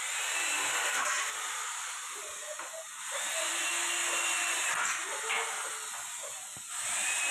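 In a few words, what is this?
power drill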